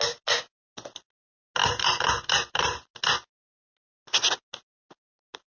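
Pull chain of a Home Depot Clarkston 44-inch ceiling fan being worked to switch the fan on: a run of sharp clicks and rattles from the pull-chain switch and its beaded chain, densest about two to three and a half seconds in, with a few lighter ticks near the end.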